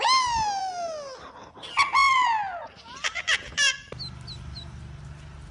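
A young child's voice gives two long, high calls, each rising and then falling slowly in pitch, with shorter cries after them. Near the end come a few tiny high peeps from ducklings over a steady low background hum.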